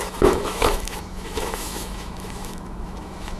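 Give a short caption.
Crinkling and rustling as a film-covered diamond painting canvas is slid and handled.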